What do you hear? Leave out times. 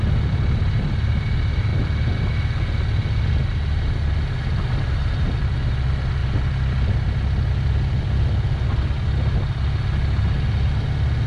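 Motorcycle ridden at steady low speed, its engine running evenly under a heavy low rumble of wind on the microphone.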